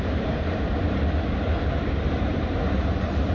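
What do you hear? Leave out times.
Waterfall pouring into its plunge pool: a loud, steady rush of water, heaviest in the low end.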